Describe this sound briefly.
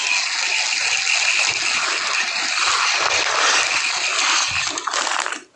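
Ajiking Wahoo Mini 800 spinning reel being cranked to retrieve a cast lure: a few clicks.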